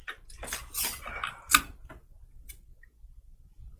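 Trading cards and plastic card sleeves being handled on a desk: a run of light clicks and rustles, with one sharper click a little before halfway.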